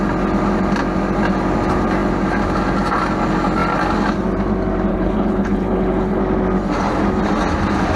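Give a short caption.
Mini excavator diesel engine running steadily, with the hydraulics working as the bucket back-drags gravel, heard from inside the cab.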